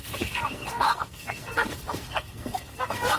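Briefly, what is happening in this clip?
Farm poultry crowding over scattered feed, giving a steady stream of short clucking calls.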